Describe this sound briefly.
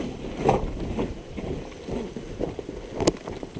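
Footsteps of players in boots walking over rubble and concrete steps, an irregular run of scuffs and knocks.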